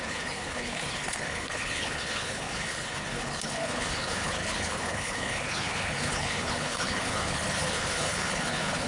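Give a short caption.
7¼ inch gauge miniature diesel locomotive running as it approaches along the track, its engine hum growing slowly louder. There are a few sharp clicks.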